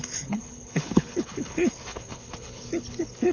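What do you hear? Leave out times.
Children shouting in short, scattered calls while two kids wrestle.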